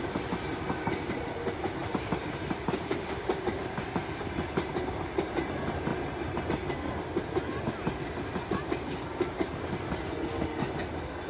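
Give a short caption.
Electric locomotive hauling a long passenger train passes close by.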